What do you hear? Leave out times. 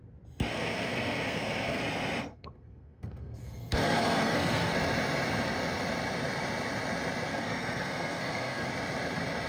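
Steady hiss of a MAP gas torch flame heating copper refrigerant line joints at the indoor coil to solder them.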